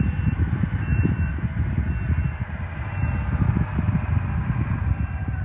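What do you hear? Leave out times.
Diesel engine of a compact loader running under load as it works dirt.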